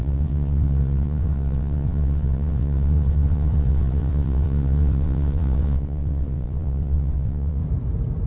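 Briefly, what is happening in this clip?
Road and tyre noise heard inside the cab of a 2022 Ford Maverick Hybrid pickup while driving, a steady low rumble.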